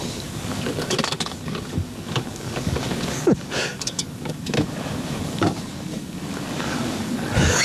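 Handling noises in a fishing boat: scattered knocks, clatter and rustling as a large buffalo fish is worked out of a landing net and lifted by hand.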